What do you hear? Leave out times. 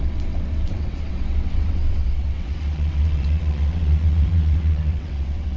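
Scania OmniCity single-deck bus's rear-mounted diesel engine heard from inside the saloon while under way, a steady low drone whose note changes a few times.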